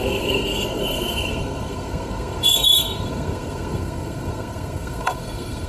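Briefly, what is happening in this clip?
Street traffic rumbling steadily, with car horns.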